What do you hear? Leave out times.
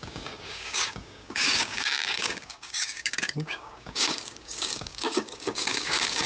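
Packaging being handled: a plastic bag crinkling and cardboard rustling in an open box, in irregular bursts with a few light knocks.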